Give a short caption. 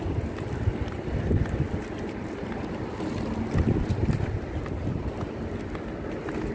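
Wind rumbling on the microphone of a handheld camera carried along a street.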